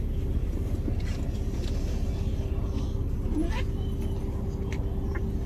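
Passenger ferry's engines running under way, heard inside the cabin as a steady low drone with one constant hum over it, and a few faint clicks.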